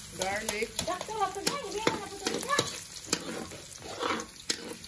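Minced garlic sizzling in hot oil in a wok, with a metal spatula scraping and clicking against the pan as it is stirred.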